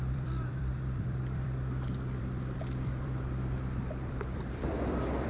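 Steady low drone of a motorboat engine running, with a few faint small ticks, and a light rush of noise joining about four and a half seconds in.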